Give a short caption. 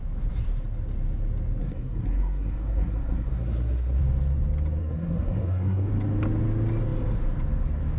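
Car being driven: steady low engine and road rumble, with scattered knocks and clicks.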